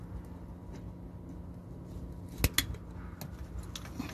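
Steel pliers clicking and scraping against a truck's accelerator cable end and its lock clip, with one sharp metallic click about two and a half seconds in and a few lighter ticks after it, over a steady low hum.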